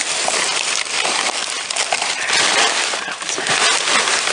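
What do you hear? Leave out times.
Plastic bags, paper and packaging rustling and crinkling continuously as hands dig through discarded store stock in a dumpster, with many small clicks and knocks mixed in.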